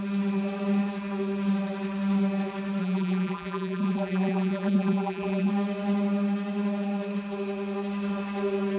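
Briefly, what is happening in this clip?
Random orbital sander running steadily on a fiberglass-and-epoxy wing patch, a constant motor hum under the hiss of the disc abrading the surface as the patch is sanded down to contour.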